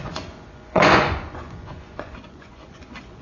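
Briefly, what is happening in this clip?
Handling noise from working on a chainsaw on a wooden workbench: light clicks and knocks.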